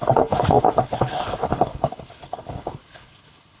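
Rustling, scuffing handling noise of movement over dry leaf litter. It is dense for the first couple of seconds and dies away about three seconds in.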